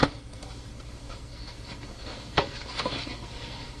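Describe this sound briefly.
Scattered light knocks and clicks from something being handled, over a faint rustle.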